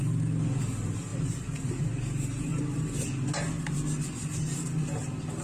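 Bottle brush scrubbing a plastic baby bottle in soapy water, over a steady low mechanical hum, with one sharp click about three seconds in.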